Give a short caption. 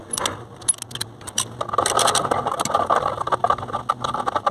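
Metal clinks, rattles and scrapes from hand work on a V8 exhaust manifold and its thin sheet-metal heat shield. The clicks are irregular throughout.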